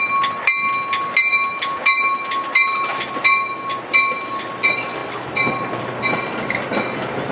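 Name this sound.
train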